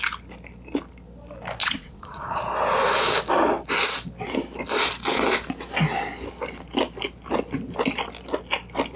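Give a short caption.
Close-miked ASMR eating sounds: chewing of an Isaac Toast sandwich (toasted bread with egg and shredded cabbage), with wet mouth noises and crunches in an irregular run of clicks.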